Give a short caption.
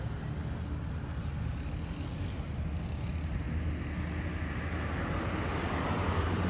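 Road traffic: a continuous engine rumble with several vehicles passing close by.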